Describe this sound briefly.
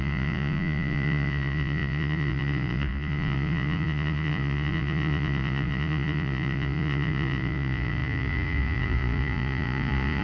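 Motorcycle engine running on the road, its pitch creeping up slowly.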